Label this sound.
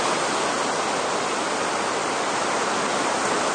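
surf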